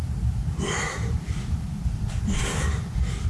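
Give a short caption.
A man breathing hard through push-ups.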